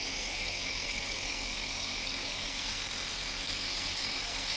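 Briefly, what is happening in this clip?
Steady drone of a fire engine running at the scene.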